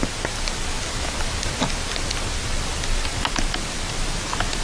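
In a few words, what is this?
clicks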